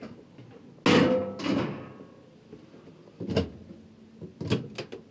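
Wooden cabinet doors and latches in a camper interior: a sharp knock about a second in, then a few short clicks near the end as an overhead cupboard door is opened.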